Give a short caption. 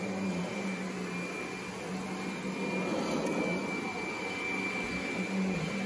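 Kirby Sentria upright vacuum running on carpet: a steady motor hum with a high whine, the hum dipping briefly in pitch now and then.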